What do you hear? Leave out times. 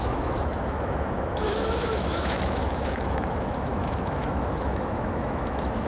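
RC rock crawler with a 35T brushed motor whirring as it crawls, its gears and tyres scrabbling over rocks and roots with scattered clicks and scrapes.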